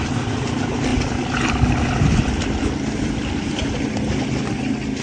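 A small fishing boat's motor running steadily as the boat moves across the harbour, over a wash of wind and waves.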